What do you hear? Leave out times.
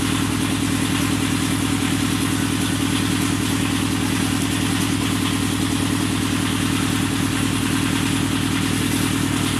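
A motor running steadily at an even pitch, a constant low hum.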